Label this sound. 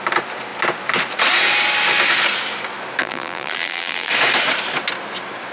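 cordless screwdriver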